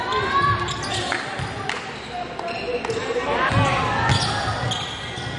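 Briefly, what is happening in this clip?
Live basketball game sound in a gym: the ball bouncing on the hardwood court and sneakers squeaking in short bursts as players cut and run, with voices calling out and the hall echoing.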